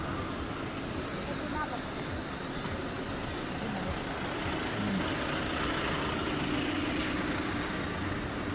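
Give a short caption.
Road traffic ambience: cars running and passing close by, with indistinct voices of people nearby.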